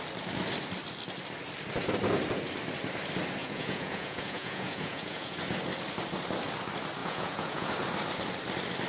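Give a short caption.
Firecrackers and aerial fireworks going off in a dense, continuous crackle.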